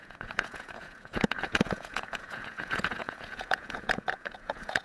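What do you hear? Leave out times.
Mountain bike rattling and clattering over a rough dirt trail, tyres crunching on dry ground.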